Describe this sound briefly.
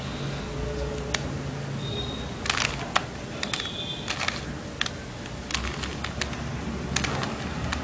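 A stickerless 3x3 plastic puzzle cube being turned by hand.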